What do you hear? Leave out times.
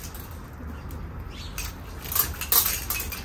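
Sparrows pecking seed in a wooden bird feeder.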